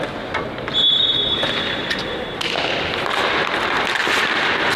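A whistle blows once, a steady high tone held about a second and a half. Then ice hockey play takes over: skates scraping on the ice and a rapid run of sharp clacks from sticks and puck.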